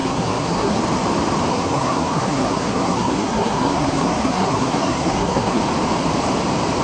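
Steady rushing of stream water pouring over a small waterfall into a pool, an even, unbroken noise.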